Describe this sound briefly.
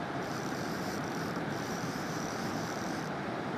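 Steady rush of a fast-flowing river running over rocks and rapids, with a thin high hiss above it that cuts in and out now and then.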